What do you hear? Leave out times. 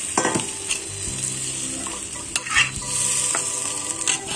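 Metal spatula scraping and knocking against a wok as chicken and tofu pieces in a thin sauce are stirred, over a steady sizzle from the hot wok with water just added.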